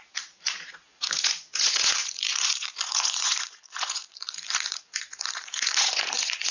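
Small clear plastic bag crinkling and crackling as it is handled and pulled open to free a toy squishy figure, starting about a second in and going on in bursts with short pauses.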